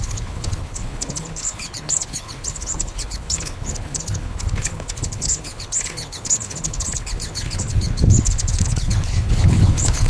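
Male Peruvian Sheartail displaying at close range: a rapid, continuous series of high-pitched chirping notes. Underneath runs a low rumble that swells twice near the end and is the loudest part.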